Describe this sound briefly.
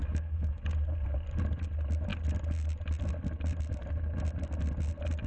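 Mountain bike rolling fast over a snow-covered forest road, heard through a bike-mounted GoPro: a heavy steady rumble of wind and vibration on the camera, tyre noise on the snow, and frequent short rattles and clicks as the bike jolts over bumps.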